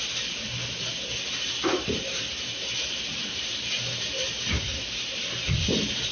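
Kitchen knife knocking on a wooden cutting board a few scattered times while dicing calabresa sausage, over a steady hiss.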